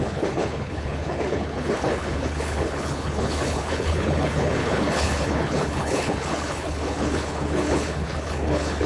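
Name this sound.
train horn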